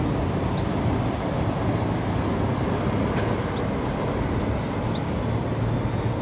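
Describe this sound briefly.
City street traffic at an intersection: buses and cars running and passing, a steady wash of engine rumble and tyre noise.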